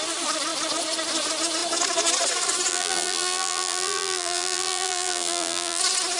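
Cheap electric orbital buffer running with its pad against a plastic headlight lens: a steady buzzing hum whose pitch dips briefly about two seconds in, then recovers.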